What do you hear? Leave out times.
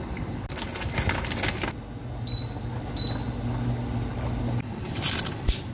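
Kitchen sounds at an induction hob.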